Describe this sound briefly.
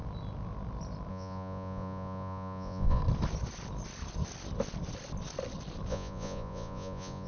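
Blue tit nestlings begging in a nest box.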